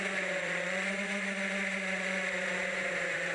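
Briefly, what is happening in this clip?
Multirotor drone's electric motors and propellers whining, heard from the drone's own camera.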